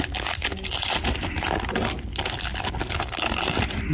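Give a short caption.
Foil wrapper of a Topps Pro Debut baseball card pack crinkling and tearing as it is handled and opened, in several short spells of crisp rustling.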